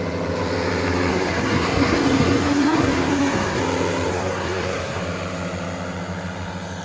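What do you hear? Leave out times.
Multirotor crop-spraying drone's propellers buzzing steadily in flight.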